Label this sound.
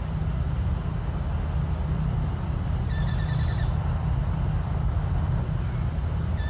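bird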